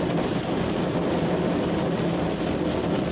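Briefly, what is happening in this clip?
Steady rain falling: an even rush of rainfall with faint scattered drop ticks over it.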